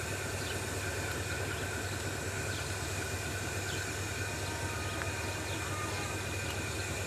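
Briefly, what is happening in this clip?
Diesel-electric locomotive A-223 (General Electric, Caterpillar-powered) idling at a standstill: a steady low engine hum.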